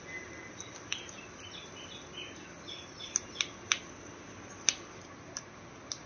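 Mustard seeds popping in hot oil in a small steel kadai during a tempering with urad dal and dry red chillies. About ten sharp pops come at irregular intervals, the sign that the oil is hot and the seeds are spluttering.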